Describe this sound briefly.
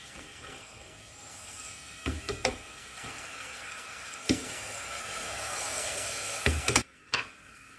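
Sugar-and-water syrup boiling in a nonstick pot while it cooks down to caramel, a steady bubbling hiss.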